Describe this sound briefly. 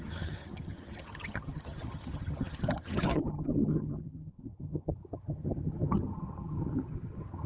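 Lake water lapping and splashing against a GoPro's waterproof housing at the surface.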